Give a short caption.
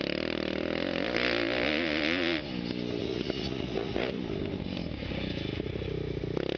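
Bucci Moto Daytona 190 pit bike's single-cylinder four-stroke engine revving hard and dropping back again and again as it is ridden round a motocross track, heard from a camera on the rider's helmet.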